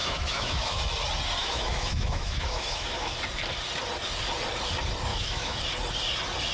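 Shop vacuum running with a steady hiss as its crevice-tool nozzle sucks dirt and debris off a car's cargo-floor carpet, with occasional small clicks. It cuts off suddenly at the end.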